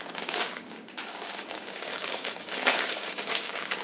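Clear plastic wrapping crinkling as it is handled, in irregular crackles that peak about two and a half seconds in.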